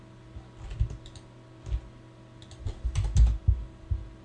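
Scattered clicks and taps of a computer keyboard and mouse at the desk, sparse at first, then a quick cluster about two and a half seconds in.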